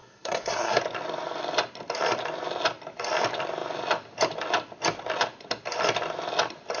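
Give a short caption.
ITT 554 rotary telephone dial being pulled round and let spring back, digit after digit: a run of several whirring returns, each with a quick train of pulse clicks and a click at the finger stop, as a phone number is pulse-dialed.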